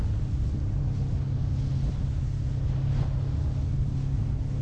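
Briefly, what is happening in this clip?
Suzuki 50 hp four-stroke outboard running at a steady cruising drone as the small boat runs through chop, with water rushing along the hull and wind buffeting the microphone.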